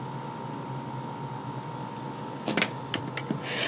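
A few light clicks of a clear acrylic quilting ruler being set and shifted on a cutting mat, then near the end a short swishing rotary cutter stroke slicing through fabric along the ruler's edge, over a faint steady hum.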